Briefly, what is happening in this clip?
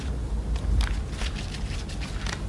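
Paper rustling and crinkling in a string of short crackles as the pages of a hardbound book are bent and flipped through.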